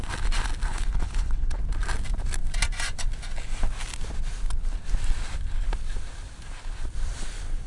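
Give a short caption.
An Opinel folding knife sawing through a crisp toasted sandwich on a wooden board, making repeated crunching, scraping strokes over a steady low rumble.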